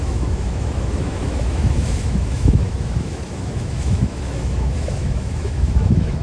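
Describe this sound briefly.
Wind buffeting the microphone on a moving boat: a steady low rumble with irregular gusts.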